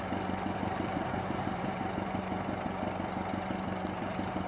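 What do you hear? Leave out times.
Engine of a Pioneer 30 antique tractor running steadily under load while pulling a gang plow, with a rapid, even beat.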